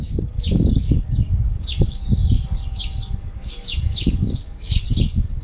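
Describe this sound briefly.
Small birds chirping repeatedly.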